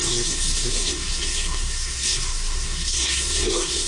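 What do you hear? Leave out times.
Bathroom tap running into a washbasin, with hands rinsing under the stream.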